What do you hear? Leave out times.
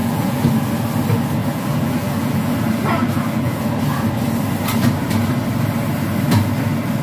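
Steady low kitchen rumble with no pauses, broken by a few faint clicks of plastic-tipped cooking tongs against the pan and clay pot.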